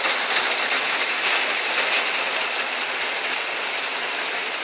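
Steady rain falling on a garden: an even hiss, with a few louder drop taps in the first couple of seconds.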